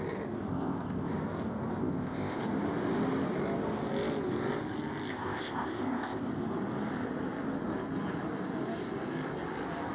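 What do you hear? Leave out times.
A pack of BriSCA F1 stock cars' V8 engines running continuously as the cars lap the track, the engine note rising and falling in pitch.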